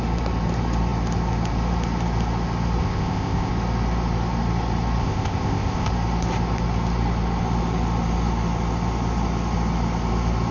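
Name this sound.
machine hum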